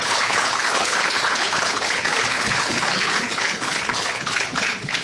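Audience applauding: many hands clapping in a dense, even patter that drops away near the end.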